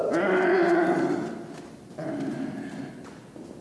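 A man making an airplane engine noise with his voice: a steady hum held for over a second, then a second, shorter one.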